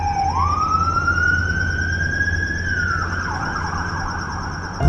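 Emergency vehicle siren wailing across a city at night: one slow wail that dips, climbs to a high held tone and then falls away, over a steady low city hum. Piano and double bass come in just before the end.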